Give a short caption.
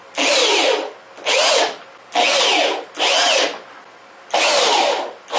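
Power drill driving wood screws through a plywood back panel into a 2x2 wood frame.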